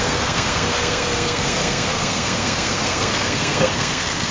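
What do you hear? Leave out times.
Heavy rain pouring steadily.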